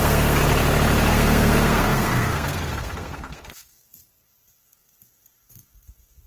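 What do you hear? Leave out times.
New Holland compact tractor's diesel engine idling steadily.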